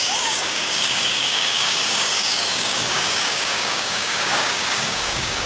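Zipline trolley pulley running along the steel cable: a thin high whine that rises near the start and glides down in pitch about one and a half seconds in, over a steady rushing noise.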